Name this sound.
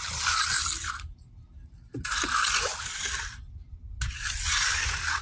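trowel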